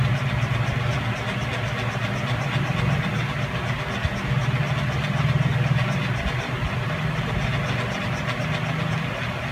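Steady low machine hum with a faint, even ticking about three times a second.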